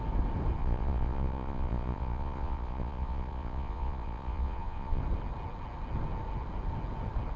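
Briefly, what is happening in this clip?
Wind rushing over the microphone with tyre and road noise from a road bike rolling along asphalt, under a faint steady high whine.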